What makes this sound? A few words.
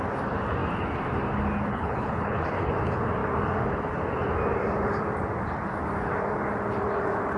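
airplane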